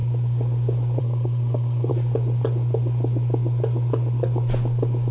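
Fetal Doppler speaker held to a pregnant French Bulldog's belly: a steady low hum with a fast, regular pulsing of about three beats a second that grows clearer from about one and a half seconds in. It is a puppy's heartbeat, counted at around 210 beats a minute.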